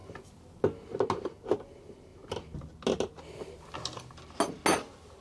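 Irregular clicks and light knocks of a hand tool and plastic headlight parts as the bolt holding a projector in a headlight housing is tightened, with one sharper knock about four and a half seconds in.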